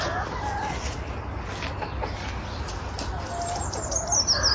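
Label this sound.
bird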